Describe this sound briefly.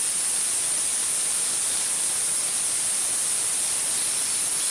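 Angle grinder grinding the cut edges of a steel propane tank smooth, loud and steady.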